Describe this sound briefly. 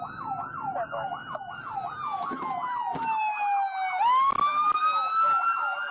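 Two emergency vehicle sirens sounding together.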